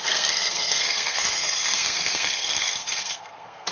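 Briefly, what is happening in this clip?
A hand-held tool working a spinning sono wood blank on a wood lathe.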